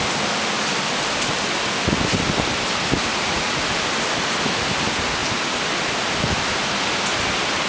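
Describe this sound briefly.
Steady rain falling and splashing on wet surfaces, an even hiss throughout, with a few soft low thumps.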